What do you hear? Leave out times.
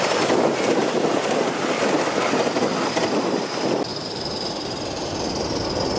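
Gauge 1 model train running on curved track: wheels rumbling and clicking over the rail joints, with a high squeal from the wheels on the curve.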